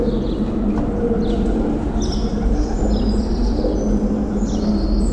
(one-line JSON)
{"title": "Cave Agia Sofia, Crete, chapel in the cave", "date": "2019-05-04 10:45:00", "description": "there's a chapel in the cave...ambience with pigeons", "latitude": "35.41", "longitude": "23.68", "altitude": "337", "timezone": "Europe/Athens"}